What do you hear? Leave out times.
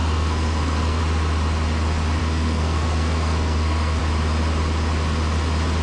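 Cessna 152's four-cylinder Lycoming engine and propeller running, a loud steady drone.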